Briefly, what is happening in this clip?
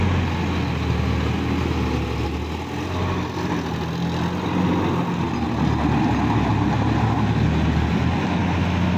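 Sonalika DI-50 RX tractor's diesel engine running steadily under load while it drives a rear-mounted rotary tiller through dry soil, the tiller churning beneath it. The engine note shifts slightly a few times as it works.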